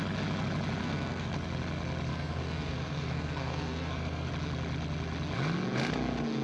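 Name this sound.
car engine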